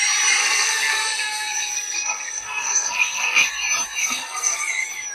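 xCool cordless handheld vacuum cleaner running with a steady high motor whine and a rush of air as its crevice nozzle sucks grit off a car's carpet floor mat. Its pitch dips slightly near the end, followed by a soft knock.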